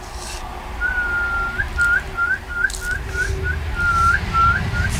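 A person whistling a pigeon keeper's feeding call. There is a long note that flicks up at its end, then a run of short rising chirps about three a second, then a second long note and more chirps.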